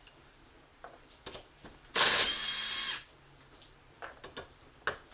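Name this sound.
drill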